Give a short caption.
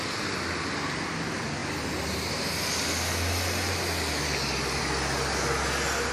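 Steady traffic noise with a low vehicle engine hum.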